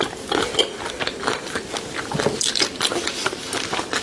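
A person chewing a mouthful of chili-sauced food, with irregular wet crunches and mouth clicks, several a second.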